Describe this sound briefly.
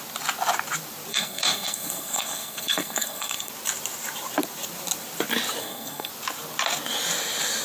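Irregular light plastic clicks and taps with short spells of rustling: hands handling an RC truck's battery pack and its compartment.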